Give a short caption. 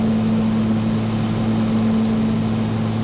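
Steady drone of a light twin-engine Cessna's piston engines and propellers in cruise, heard inside the cabin.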